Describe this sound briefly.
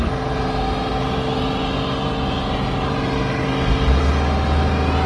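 The diesel engine of a loaded Eicher ten-wheel dump truck pulling away on a muddy track.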